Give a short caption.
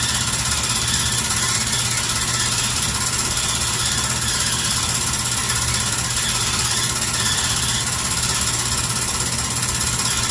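8mm film projector running: a steady, rapid mechanical clatter from the film transport over a constant hum.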